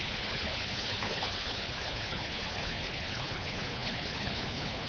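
Steady rain of Hurricane Sandy, a continuous even hiss, with a couple of faint ticks of single drops.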